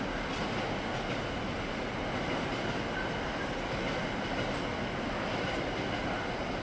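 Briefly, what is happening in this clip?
Loaded container wagons of a long freight train rolling past at speed on the fast line. A steady rumble of steel wheels on rail, with faint clicks scattered through it.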